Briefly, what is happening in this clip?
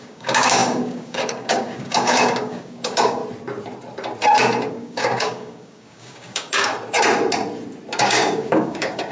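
Irregular metallic knocks and clanks from hand-tool work on the VW Bus's sheet-steel floor panels, some ringing briefly.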